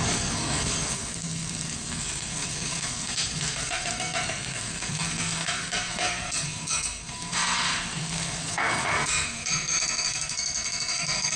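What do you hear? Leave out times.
Food sizzling on a teppanyaki steel griddle, with frequent irregular clicks and scrapes of metal spatulas on the hot plate.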